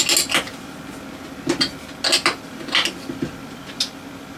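Small steel spanner clicking against a nut and washer while a lock nut is put on a coach bolt: a quick run of sharp metallic clicks in the first half second, then scattered single clicks, the loudest about three seconds in.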